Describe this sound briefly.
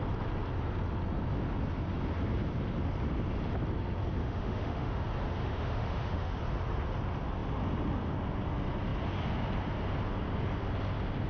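Steady wind rumble on the microphone of a moving bike, mixed with road noise while riding along a road.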